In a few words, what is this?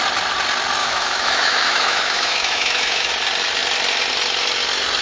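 hedge trimmer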